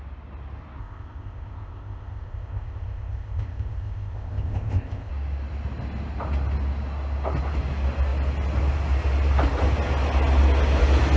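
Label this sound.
diesel train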